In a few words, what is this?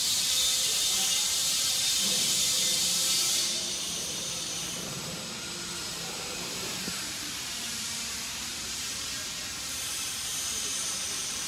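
hiss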